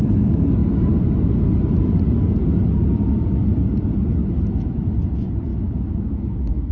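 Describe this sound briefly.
Cabin noise of a Boeing 737 MAX 8 rolling out on the runway after touchdown.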